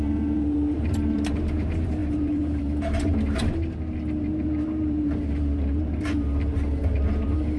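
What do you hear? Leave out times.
Excavator diesel engine and hydraulics running steadily under load, a held drone with a constant whine, while the pulverizer's jaws crush concrete rubble with several sharp cracks and crunches scattered through.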